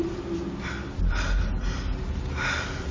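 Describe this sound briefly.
Horror film soundtrack.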